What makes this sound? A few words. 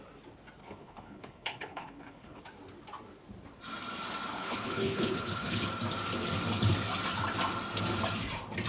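water tap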